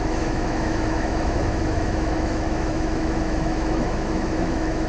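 Steady mechanical hum with a constant low tone.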